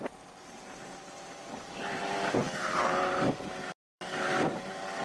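Onboard sound of a Formula 1 car's turbocharged V6 hybrid engine at racing speed, its note rising and dropping several times as it changes gear. The sound cuts out completely for a moment about four seconds in.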